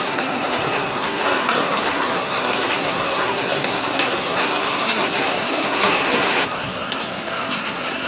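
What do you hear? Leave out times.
Steady rain pattering, with many scattered sharper drops.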